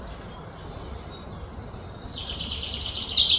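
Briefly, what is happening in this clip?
Birds chirping.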